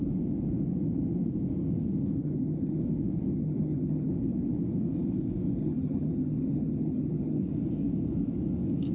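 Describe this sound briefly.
Steady, loud low rumble of a Boeing 737-700's cabin in the climb after takeoff: the engines and rushing air heard from inside the passenger cabin at a window seat.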